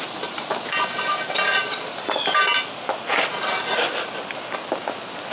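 Metal tongs clinking against a cast iron Dutch oven lid and the charcoal briquettes on it as the coals are lifted off. Several separate clinks and knocks, some with a short metallic ring.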